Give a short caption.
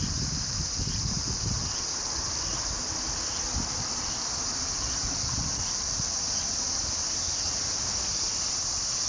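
Steady, high-pitched chorus of insects.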